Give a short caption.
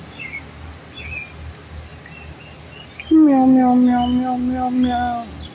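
Small birds chirping on and off throughout, with a man humming.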